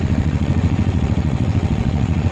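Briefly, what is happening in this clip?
Boat engine running steadily at a constant speed: an even, low drone that does not change.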